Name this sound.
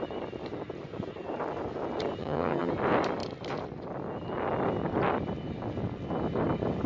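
wind noise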